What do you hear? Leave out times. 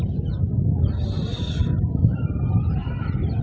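Outdoor ambience with a low rumble on the microphone and a bird calling.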